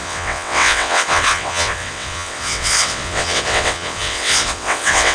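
Irregular clicks, taps and rustles of handling as a small European perch is swung out of the water on a spinning rod and grabbed by hand.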